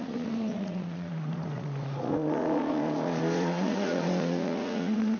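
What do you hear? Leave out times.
Rally car engine running hard on a gravel special stage.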